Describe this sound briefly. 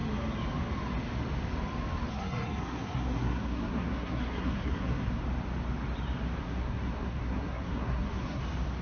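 Steady urban traffic noise: a constant low rumble of road vehicles.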